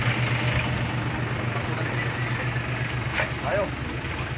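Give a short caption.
A steady low mechanical hum, like an engine running at idle.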